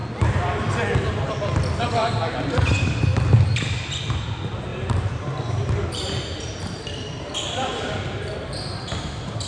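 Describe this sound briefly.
Basketball game play in a gym: a basketball bouncing on the hardwood court as it is dribbled, amid indistinct players' voices, echoing in the large hall.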